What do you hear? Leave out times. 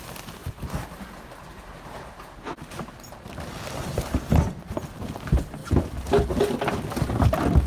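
Rummaging through a dumpster: cardboard boxes being shifted and handled among trash bags, an irregular run of knocks, scrapes and rustles.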